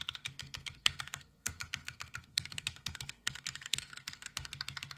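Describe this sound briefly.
Typing on a TX1800 custom mechanical keyboard with Cherry MX Black linear switches lubed with Krytox 105, a brass plate and Signature Plastics DCS keycaps.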